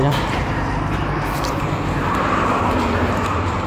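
A car's boot lid being unlatched and opened: a few light clicks in the first two seconds amid a low, steady rustle.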